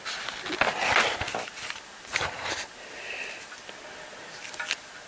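Sharp plastic clicks and handling noises from a small push-in wire connector as stranded wires are pressed into it, the loudest click a bit over a second in and another near the end.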